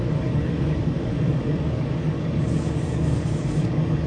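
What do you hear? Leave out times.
Spray booth exhaust fan running steadily, a low, even drone of motor and moving air.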